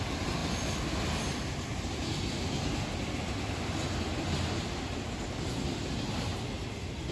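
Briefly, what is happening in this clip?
Empty autorack freight cars rolling steadily past: a continuous rumble of steel wheels on rail, with clicks as the wheels cross rail joints.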